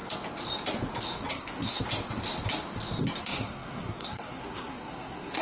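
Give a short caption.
Hand tool working metal fittings on a bench-mounted motor and machine.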